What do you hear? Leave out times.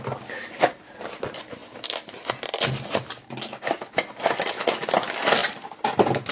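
A cardboard blind box being opened and the foil bag inside crinkled and torn open.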